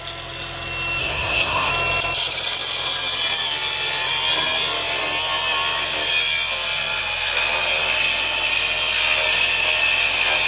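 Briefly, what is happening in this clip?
Angle grinder grinding and cutting steel, its whine wavering in pitch as the disc bites into the metal.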